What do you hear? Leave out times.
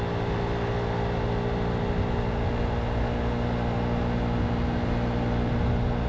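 Motor scooter engine running steadily while riding along at cruising speed.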